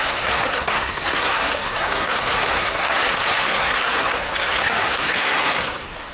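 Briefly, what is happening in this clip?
Blue plastic tarp crinkling and rustling as it is unfolded and shaken out, in waves that swell and fade.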